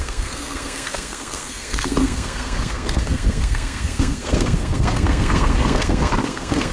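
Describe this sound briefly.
Electric mountain bike ridden over a rough, rocky trail: tyres crunching over stones, with the chain and frame clattering.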